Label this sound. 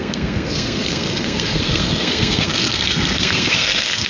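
frying oil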